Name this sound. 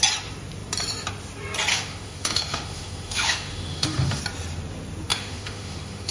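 spatula and pan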